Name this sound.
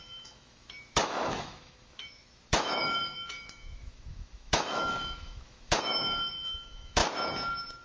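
pistol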